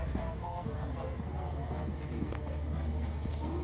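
Footsteps knocking on concrete pavement, with the faint voices of people chatting a short way off, over a steady low rumble.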